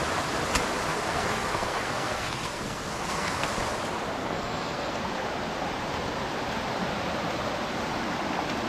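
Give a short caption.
Steady rush of a shallow, rocky stream running over boulders and small rapids, with a few faint clicks.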